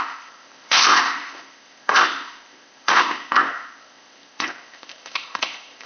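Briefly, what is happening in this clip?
Sneakers stomping on and crushing a small plastic-and-metal toy truck.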